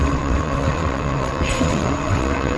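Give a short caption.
Garbage truck with a Labrie Expert side-loading body on a Crane Carrier chassis, its diesel engine running and revving as it works the curb and pulls up to the next cart.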